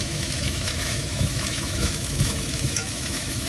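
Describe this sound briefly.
Diced potatoes, carrots, onions and celery sizzling in a hot stainless steel wok while a metal spoon stirs them.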